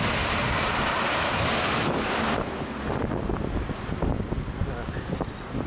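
Wind gusting over the camera microphone, a loud rushing noise that builds and then cuts off suddenly about two seconds in, followed by lower street rumble with scattered short knocks and handling noise.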